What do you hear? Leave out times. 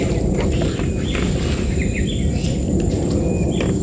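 Tropical forest ambience: a steady high insect drone with many short chirps scattered throughout, over a low steady rush, with a few faint clicks.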